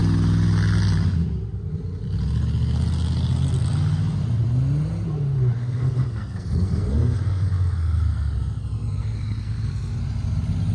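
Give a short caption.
Suzuki Samurai 4x4 engine revving up and down over and over as it works through a muddy off-road trail.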